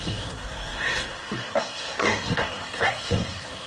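Footsteps on a corrugated metal roof: a string of irregular knocks and taps, the loudest a little past halfway.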